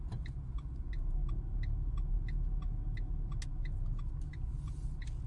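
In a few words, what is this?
car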